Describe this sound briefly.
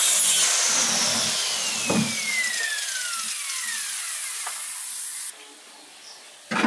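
Small handheld electric circular saw cutting lengthwise through a plastic drum with a steady high-pitched whine and hiss.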